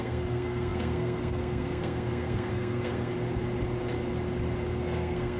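A steady mechanical hum with a constant low tone and a few faint ticks.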